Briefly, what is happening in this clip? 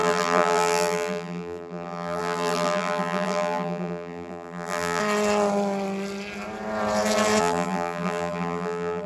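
Turbocharged British Touring Car Championship race cars passing one after another through a chicane, with about a dozen engine passes, each swelling and fading with its revs rising and falling.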